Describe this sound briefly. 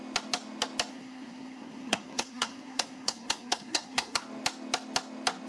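A long run of sharp wooden knocks and taps, some in quick clusters, over a steady machine hum as a large wooden panel frame is worked and handled.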